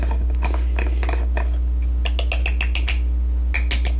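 Handling of a makeup powder container and brush: soft scratching and rubbing, then a quick run of about half a dozen light clicks, with two more near the end.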